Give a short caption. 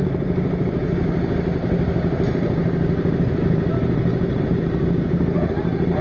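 KTM RC sport bike's single-cylinder engine idling steadily at a standstill, at an even pitch.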